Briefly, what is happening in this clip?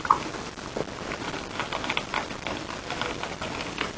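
Maltese puppies' paws and bodies scrabbling and pattering on newspaper, a busy run of small ticks and paper rustles.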